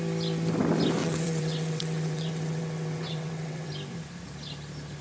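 A steady motor hum that drops a little in pitch about four seconds in, with a short high chirp repeating about every two-thirds of a second, a brief rustle about a second in and a single sharp click.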